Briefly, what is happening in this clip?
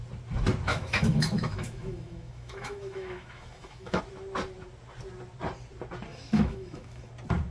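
Small objects being handled and set down.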